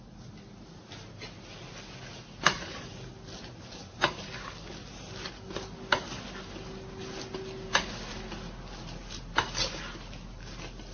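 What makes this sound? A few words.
spoon and bowl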